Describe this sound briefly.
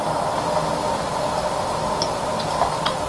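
A few faint, irregular clicks over a steady low room hum, made while lines are being drawn on a computer whiteboard.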